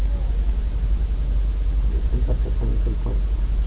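Steady low rumble, with faint murmured speech in the middle.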